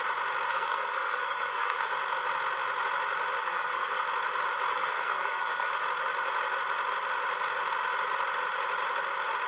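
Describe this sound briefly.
An engine running steadily, unchanging in pitch and level.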